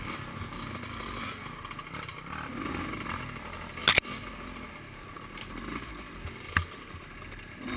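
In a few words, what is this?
vehicle engine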